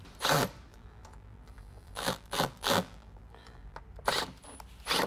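Ratcheting wrench clicking in short, irregular bursts as nuts are run down onto the motor-mount bolts.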